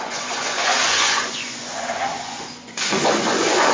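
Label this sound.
plasma cutter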